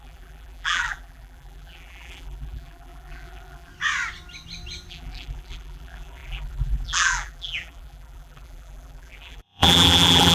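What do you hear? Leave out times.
Massey Ferguson 1080 tractor's diesel engine running loudly and steadily.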